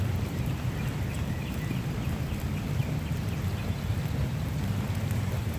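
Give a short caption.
Steady rain falling, with a low rumble underneath.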